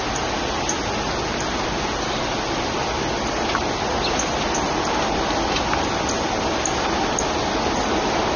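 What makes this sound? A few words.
songbird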